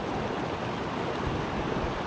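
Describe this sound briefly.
Steady rushing of a small mountain headwater stream running over rocks and little cascades.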